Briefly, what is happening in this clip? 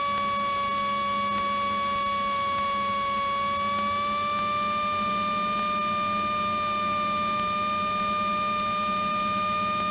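Steady high whine with overtones over a low hum, the Cessna 182T's engine noise as it comes through the cockpit intercom feed.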